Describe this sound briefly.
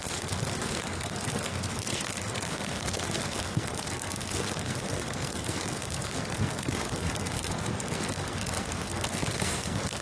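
Steady rain falling, with many sharp ticks of drops striking close by.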